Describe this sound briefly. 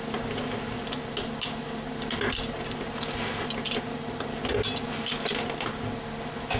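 Small plastic-and-metal clicks and taps, irregular and faint, as a pick tool and fingers work a terminal pin out of a plastic multi-pin wiring-harness connector, over a faint steady hum.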